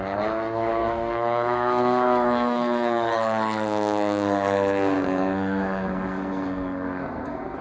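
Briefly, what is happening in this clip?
GP-123 engine of a Hangar 9 Extra 300X radio-controlled aerobatic plane running in flight, a propeller-driven buzz whose pitch falls and rises several times as the plane manoeuvres.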